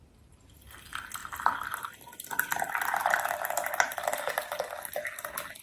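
Herbal tea poured from a glass teapot into a ceramic cup: a steady trickle of liquid that starts about half a second in and stops just before the end.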